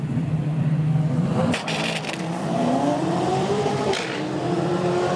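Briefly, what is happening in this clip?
Drag cars' engines revving hard through burnouts.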